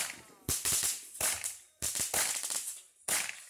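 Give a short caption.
Phantom Fireworks Arctic Blast, a 19-shot 200-gram cake and fountain hybrid, firing.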